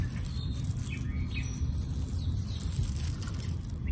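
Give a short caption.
Outdoor ambience: a steady low rumble with faint, scattered bird chirps and small rustles throughout.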